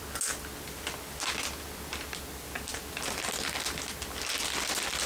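Clear plastic wrapping around a handbag crinkling as it is handled, in short separate rustles that come thicker near the end.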